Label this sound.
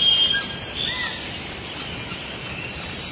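birds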